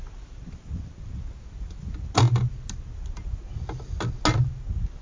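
Fishing tackle and a plastic bait boat being handled: two sharp clicks about two seconds apart, each with a brief low buzz, over a low wind rumble.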